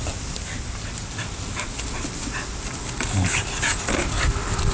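Welsh Corgi panting, a string of short quick breaths.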